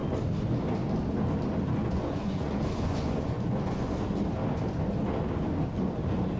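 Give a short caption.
Tram running along the track: a loud, steady rumble of steel wheels on rails and running gear.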